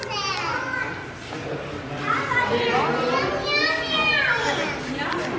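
Several children's voices talking and calling out at once, high-pitched and rising and falling, with no single voice standing out.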